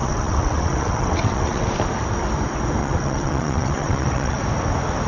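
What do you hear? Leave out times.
Steady high-pitched insect chorus, one unbroken shrill tone, over a soft wash of stream water and a low rumble.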